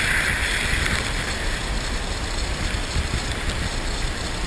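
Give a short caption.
Wind rushing over the microphone while riding across snowy lake ice.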